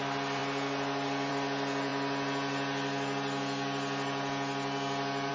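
Hockey arena goal horn sounding one long, steady, low chord, signalling a home-team goal.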